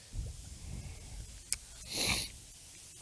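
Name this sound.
ambient noise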